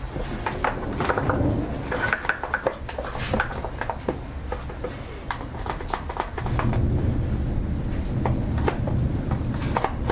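Utility knife cutting through a plastic rear bumper diffuser, a string of irregular sharp clicks and cracks as the blade works through the plastic. A louder low rumble joins in from about six and a half seconds in.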